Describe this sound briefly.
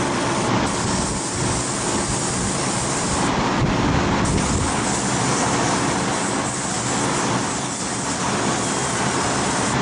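Airbrush spraying paint with a continuous hiss of compressed air, over a faint steady low hum.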